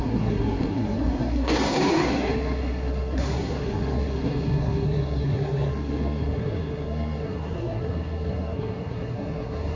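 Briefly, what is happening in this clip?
Steady low rumble and hum of airport apron machinery around a parked airliner.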